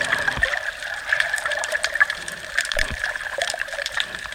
Bundeena, NSW, Australia - (Spring) Inside Bundeena Bay At Night
A similar yet quite different soundscape to the one I had recorded earlier in the day. This one was recorded at high tide with very few people around, the one had midday was recorded at low tide with Bundeena very busy, especially since it is the school holidays at the moment.